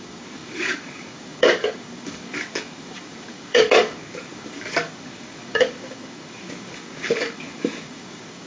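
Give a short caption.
Plastic party cups clicking and knocking as they are lifted off a stack and set down one by one onto a cup pyramid.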